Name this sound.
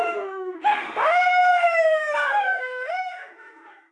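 dog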